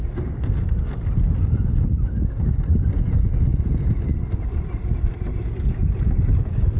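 Wind buffeting the microphone in a loud, uneven low rumble, over the faint whine of a Traxxas 1/10 Ford Fiesta ST rally car's brushed electric motor rising and falling as the RC car is driven hard on dirt.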